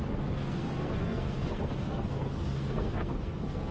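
Wind rushing over the microphone on a moving small boat, with the low, steady drone of the boat's engine underneath.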